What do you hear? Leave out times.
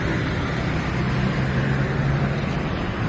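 Steady road traffic.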